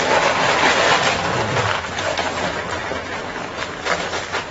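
White packing wrap rustling and crinkling as it is pulled open by hand. It is loudest in the first couple of seconds, then softer crackles and small clicks follow.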